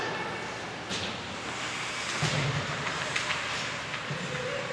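Ice hockey play: a steady scraping hiss of skates on the ice, broken by a few sharp knocks of sticks and puck.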